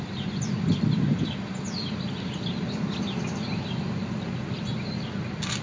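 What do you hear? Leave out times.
Beechcraft Bonanza D35's six-cylinder piston engine droning steadily at low power through the landing and rollout.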